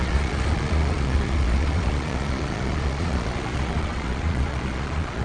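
Steady loud rushing of the Rhine Falls and the churning water at its foot, heard close up from a boat, with a deep rumble underneath.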